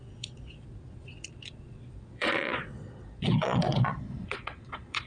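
Small camera-mount parts handled on a wooden table: scattered light clicks, a short clatter about two and a half seconds in and another about a second later, then a quick run of clicks near the end as the parts are unscrewed and set down.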